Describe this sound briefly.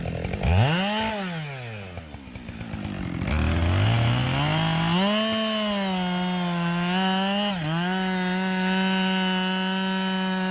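Two-stroke chainsaw cutting into the base of a big standing oak at full throttle.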